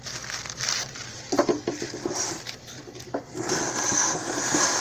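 Handling noise close to the microphone: irregular rustling, rubbing and light knocks as the phone is moved against a glass terrarium. It gets louder in the last second and a half and ends with a sharp knock.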